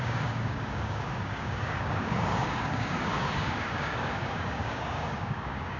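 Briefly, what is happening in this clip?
Motorway traffic: a steady rush of tyres and engines that swells and fades as vehicles pass.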